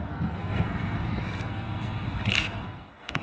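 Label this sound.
car engine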